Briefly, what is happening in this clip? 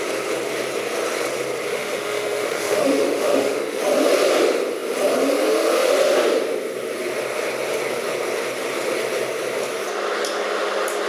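Ford 351 Windsor V8 crate engine, a roller motor with an Edelbrock carburetor, running on an engine test stand.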